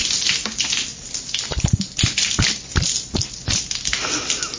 Blood Gush Waterfall
Blood gushing fall to concrete floor; created by pouring a water/corn syrup mixture onto my foley artist's arm over a concrete drain.
Towards the end you can hear my foley artist start laughing because the mixture was splashing everywhere lol... Still a great clip and we used it in a horror slasher film to simulate blood gush from a stabbing.